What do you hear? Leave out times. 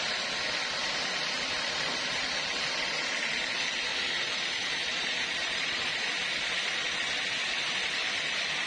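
Homemade band sawmill running with its blade sawing lengthwise through a mahogany log, a steady, even sawing noise with no breaks.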